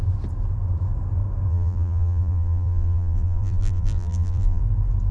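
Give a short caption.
Low, steady rumble of a car's engine and tyres heard from inside the cabin at slow speed, with a faint steady whine over it and a few scattered light clicks.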